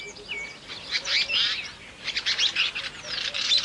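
Songbirds chirping and trilling: many quick, overlapping high calls that come thickest from about a second in and again in the second half.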